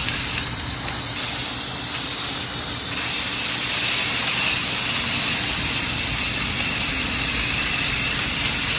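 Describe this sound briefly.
Aerosol spray-paint cans hissing steadily as paint is sprayed onto the water in a hydro-dipping tub, two cans at once.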